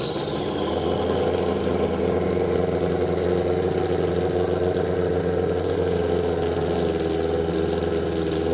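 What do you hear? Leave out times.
Drag-racing motorcycle engines idling and blipping.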